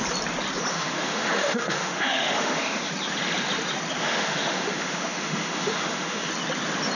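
Steady rush of flowing river water around the waders, with a few brief knocks and a short rustle about one and a half seconds in.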